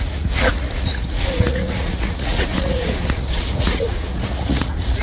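A pug whimpering, giving about six short, thin whines that slide up or down in pitch, over the patter of footsteps on a muddy path.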